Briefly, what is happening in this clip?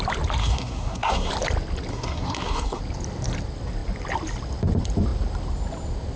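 Kayak paddling on calm water: the paddle blades dip in and out with irregular splashes and drips.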